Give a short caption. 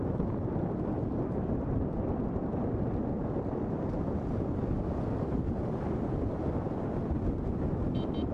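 Wind buffeting the microphone of a bike-mounted camera while riding, a steady heavy rush with no change throughout.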